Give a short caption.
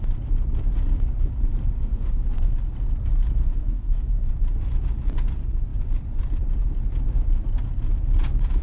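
Van driving slowly on a gravel lane: a steady low road rumble inside the cab, with tyres crunching over loose stones and many small scattered clicks.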